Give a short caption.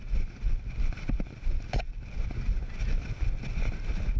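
Wind buffeting a body-worn camera's microphone in uneven gusts, with frequent rubbing knocks and rustles as the camera moves on the wearer.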